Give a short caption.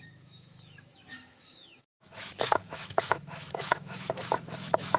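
A stone roller crushing garlic, green chillies and coriander leaves on a wet stone grinding slab (sil-batta).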